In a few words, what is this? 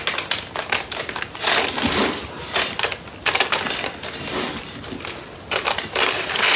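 paper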